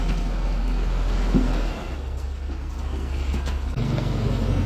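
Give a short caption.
Dump truck engine running while its raised tipper bed unloads sand, with a couple of sharp knocks.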